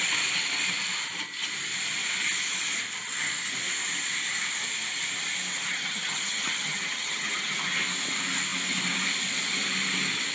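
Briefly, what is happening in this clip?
Electric model train running on its track.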